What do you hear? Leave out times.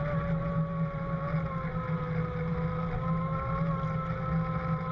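Sport-fishing boat's engines and propellers heard underwater: a steady low hum with a higher whine that wavers slightly in pitch.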